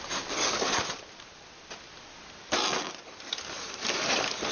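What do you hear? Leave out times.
Loose finished pole fishing floats rattling and clattering against each other in cardboard boxes as the boxes are handled and tipped, in about seven short bursts.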